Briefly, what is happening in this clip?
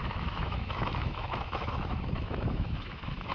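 Mountain bike descending a rocky trail.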